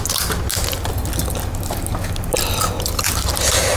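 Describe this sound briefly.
Pani puri being eaten: crisp, hollow fried puri shells cracked open and bitten.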